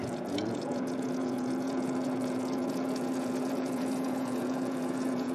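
Thickened gravy bubbling and sizzling in a pan as a spoon stirs it, over a steady low hum.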